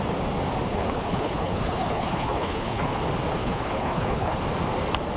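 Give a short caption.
Steady rushing noise of the Horseshoe Falls at Niagara, water pouring over the brink and churning below.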